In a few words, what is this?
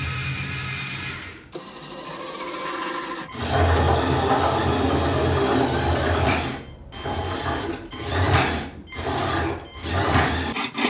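toy motor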